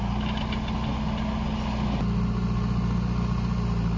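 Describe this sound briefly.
Diesel engines of a JCB 3DX backhoe loader and a Mahindra 575 DI tractor running steadily, with loads of soil and stones clattering into the steel tractor trolley at times.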